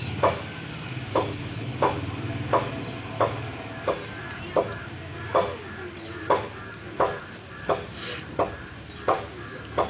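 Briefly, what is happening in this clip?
Hand-plucking a chicken carcass on a plastic sheet.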